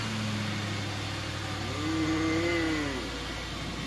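2004 Ford F-150's 5.4L Triton V8 running at a steady fast idle just after a cold start, with its newly replaced variable valve timing solenoids. It runs smoothly. A short rising-then-falling tone rides over the engine about two seconds in.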